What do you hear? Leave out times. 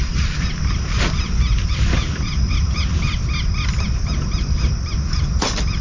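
Outdoor ambience: birds calling over a steady high buzz and a low rumble.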